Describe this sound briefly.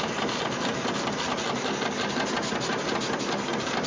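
Vinyl cutting plotter running as its blade head moves across the sheet, its drive motors giving a steady, rapidly pulsing mechanical buzz.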